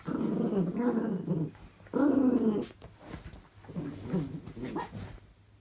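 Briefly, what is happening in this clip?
Small dog growling in four short bouts.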